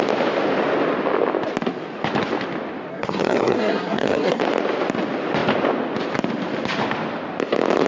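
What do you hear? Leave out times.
Aerial fireworks display.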